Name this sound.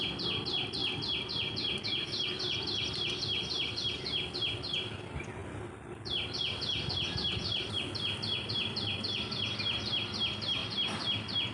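bird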